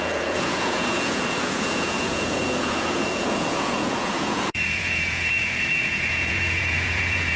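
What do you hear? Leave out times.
Vactor truck vacuum pulling through its suction hose while it sucks out a grated trench drain: a steady rushing noise with a high whistle over a low hum.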